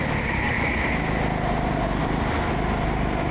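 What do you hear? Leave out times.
Rental go-kart's small engine running hard through a race lap, heard from a camera mounted on the kart: a loud, steady drone that never lets up.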